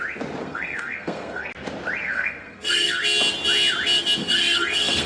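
A car alarm siren whooping, its pitch sweeping up and down about once every 0.7 seconds. About three seconds in, a loud steady blaring tone joins it and becomes the loudest sound.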